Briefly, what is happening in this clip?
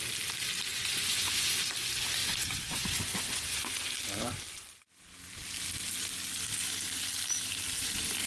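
Leek, diced Kassler and vegetables sizzling steadily as they fry in a De Buyer iron pan over a wood-fired Bushbox XL stove, with a spatula stirring the pan.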